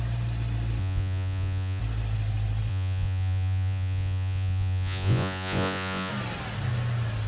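Dodge Charger Scat Pack's 6.4-litre (392) HEMI V8 idling steadily with a freshly fitted aFe drop-in air filter, blipped once about four and a half seconds in, the revs rising and then falling back to idle. The exhaust note covers any intake sound from the new filter.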